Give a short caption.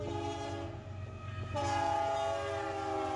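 BNSF diesel locomotive's multi-tone air horn blowing for a grade crossing.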